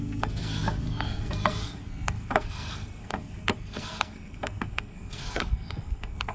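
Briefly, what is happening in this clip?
Rear air-leaf suspension of a 1986 Peterbilt 359 rising as its air springs fill through the leveling valve on low supply pressure: irregular creaks and clicks from the suspension with a few short hisses.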